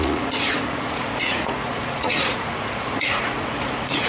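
A utensil scraping around a metal wok, stirring thick sweet and sour sauce with vegetables, about one stroke a second, over a steady sizzle of the sauce on the heat.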